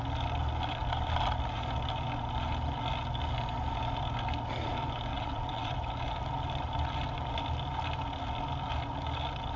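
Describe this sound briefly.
Space Scooter rolling along a road.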